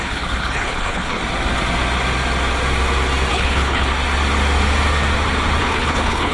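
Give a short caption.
Minibus engine and road noise heard from inside the cab as the vehicle gets under way and picks up speed, growing louder.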